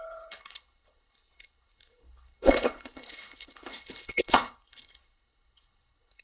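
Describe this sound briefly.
Thin clear plastic bag crinkling and tearing as a small speaker is unwrapped from it, in two long stretches with a sharp click between them.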